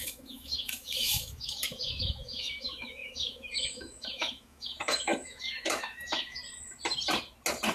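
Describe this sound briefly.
Small birds chirping steadily.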